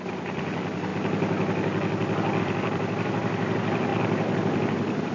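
A carrier propeller plane's radial engine idling on deck, a steady engine note with a fast, even pulse.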